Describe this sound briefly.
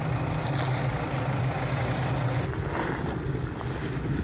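Four-wheel-drive vehicle driving slowly off-road.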